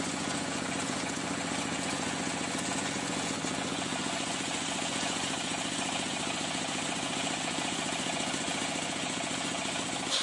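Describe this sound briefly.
Engine-driven circular sawmill blade ripping a log of African wood (kayu afrika) into boards, the engine running steadily under load.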